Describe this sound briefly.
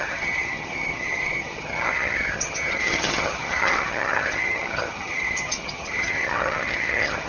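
Evening pond chorus of frogs and crickets.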